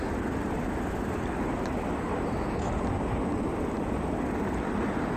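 A steady, low rumbling roar of noise with no distinct events.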